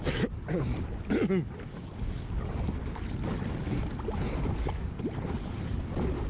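Wind buffeting the microphone over the wash of sea waves, with two short splashes about half a second and a second in.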